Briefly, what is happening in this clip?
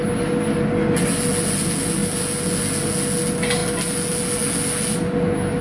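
Robotic wire-fed arc welder welding steel.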